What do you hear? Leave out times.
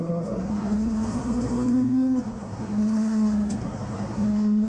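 Volkswagen Golf Mk3 Group H rally car's engine heard from inside the cabin.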